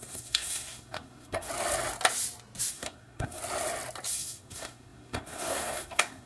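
Handheld adhesive tape runner rolled across cardstock in several quick strokes, each a short rasping whir as the tape lays down, with sharp clicks as the runner is lifted and set down between strokes.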